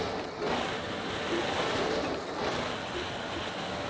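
John Deere 325G compact track loader running steadily as it moves off across the field pushing a Harley rake over loose dirt. It is a fairly faint, even engine hum with a low rumbling noise.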